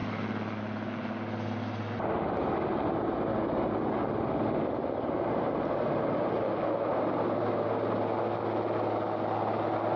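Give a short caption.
Armée de l'air Super Puma twin-turbine helicopter hovering and manoeuvring low and close: steady rotor beat with turbine whine.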